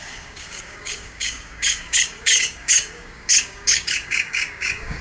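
Woodpecker calling: a series of a dozen or so sharp, high notes, about three a second, growing louder and then fading away.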